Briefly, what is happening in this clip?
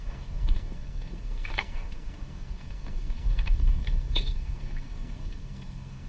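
Small clicks and rustles of hands handling fishing tackle (hook, line and float) close to the microphone.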